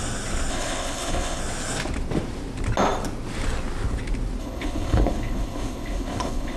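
Metal utensil stirring thick biscuit dough in a glass bowl, with one sharp clink about two and a half seconds in and a softer knock about two seconds later.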